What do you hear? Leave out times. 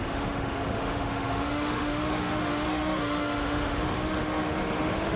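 Winged dirt sprint car's V8 engine running at race speed, heard from an onboard camera.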